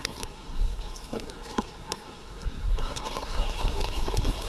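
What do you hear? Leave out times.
Wood fire crackling under a covered pot on a clay stove.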